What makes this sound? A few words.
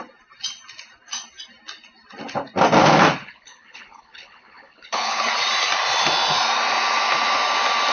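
heat gun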